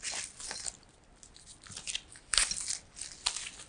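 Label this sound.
plastic wrap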